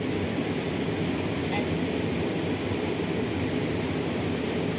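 Steady rushing noise of river water running over rocks, even and unbroken.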